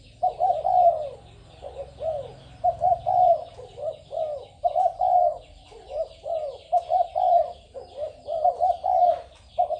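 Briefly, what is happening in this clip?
Spotted doves cooing over and over, one short coo phrase after another with brief pauses between runs.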